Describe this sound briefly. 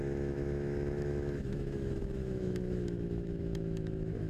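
Bored-up Yamaha Jupiter MX (177 cc, 62 mm piston) single-cylinder four-stroke engine running under way.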